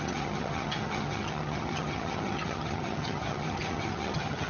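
Eating sounds from hand-eating rice and curry: irregular small clicks of chewing and mouth smacks, with fingers mixing rice on steel plates, over a steady background hiss. A few soft low thumps come in the second half, the loudest near the end.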